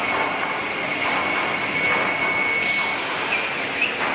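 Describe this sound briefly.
TS550 automated sawing and branding machine running.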